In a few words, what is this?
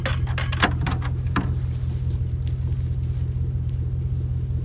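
goat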